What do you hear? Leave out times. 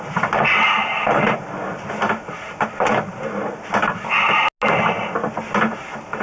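Sewer inspection camera's push cable being pulled back out of a cast iron drain line, giving irregular clicks, knocks and short scraping rubs.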